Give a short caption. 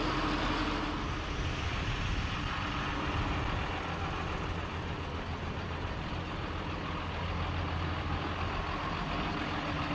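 John Deere tractor's six-cylinder diesel engine running steadily while working the front loader, with the uneven, croaking note of its failing regenerated injectors over-fuelling since the engine's power was raised.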